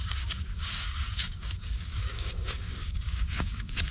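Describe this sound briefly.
A hand tap turned in a tap wrench, cutting a new stud thread in the exhaust flange: irregular scraping and crackling of metal being cut, over a steady low rumble.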